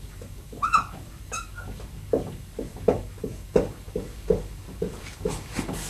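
Dry-erase marker on a whiteboard: two brief high squeaks about half a second in, then a run of short, faint scratching strokes and taps, roughly two a second, as a row of dashes and commas is drawn.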